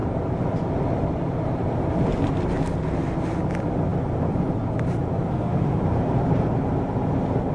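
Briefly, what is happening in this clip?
Hino PDG-KV234N2 city bus's diesel engine and drivetrain running steadily as the bus drives along.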